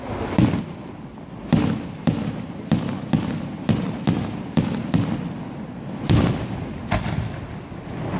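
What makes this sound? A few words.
fireworks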